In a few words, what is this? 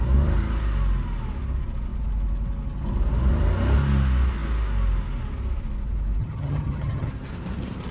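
car engine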